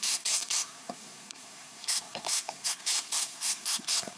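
Aerosol can of blue disinfectant spray squirted in quick short hissing bursts, disinfecting a wound on a Nile crocodile's hide, with a pause of about a second after the first few squirts.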